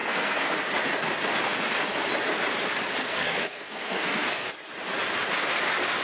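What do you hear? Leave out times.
Freight train cars rolling past close by: loud, continuous wheel-on-rail rumble and clatter of tank cars, covered hoppers and boxcars going over the track.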